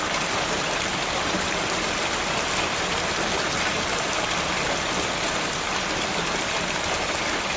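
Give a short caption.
Steady rain falling on a roof: an even hiss of many small drops that neither builds nor eases.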